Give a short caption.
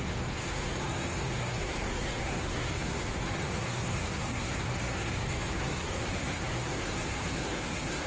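Band sawmill cutting through a large mahogany log on its carriage: a loud, steady machine noise with a constant high whine.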